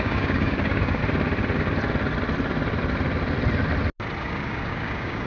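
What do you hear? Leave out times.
Steady low rumble of vehicle engine and traffic noise.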